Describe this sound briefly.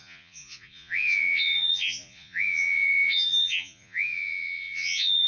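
Prinia (prenjak) calling over and over.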